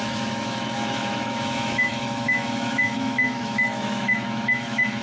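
Treadmill running with a steady electric hum. From about two seconds in, its console gives a run of about nine short, high beeps, roughly two a second, as its buttons are pressed to change the settings.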